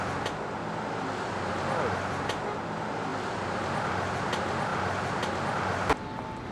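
Steady city street ambience, mostly traffic noise, with a sharp click near the end.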